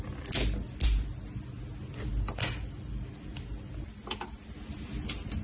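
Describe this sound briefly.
Scattered sharp clicks and small metal taps from a wristwatch's case and bracelet being handled.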